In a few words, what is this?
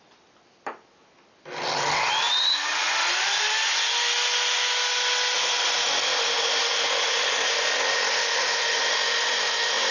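electric drill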